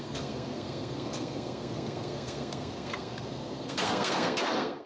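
Three shots from a Walther PPQ 5-inch 9mm pistol fired in quick succession, about a third of a second apart, about four seconds in. Before them there is a steady background hum.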